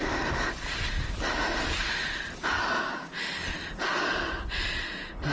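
A person breathing hard and audibly while moving on foot, rough breaths coming about once a second, one sharper and louder near the middle.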